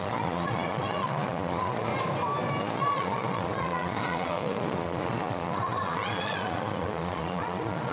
Av Calle, Bogotá, Colombia - Park in wetland in Bogota
Children's park in Bogota in a wetland Between 2 avenues with kids laughing and screaming, this place three fundamental sounds like the wind, light metal hits against floor (cars passing by fast) and traffic. We can hear also some sound signs like hanging bells that sound with strong wind, children scream, children's toys hitting the floor and a small car horn. Also for some sound marks, we can hear the kids voices, their steps, and birds in the wetland.